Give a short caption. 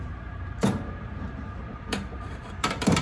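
A wire mesh air fryer rack clinking and scraping against the metal rails inside the oven as it is worked into the top slot. There are scattered sharp metallic clicks.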